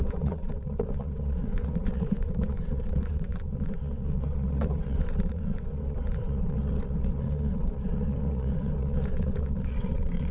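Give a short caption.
Steady wind and tyre rumble on a cyclocross bike's onboard camera, with frequent clicks and knocks as the bike rattles over rough off-road ground.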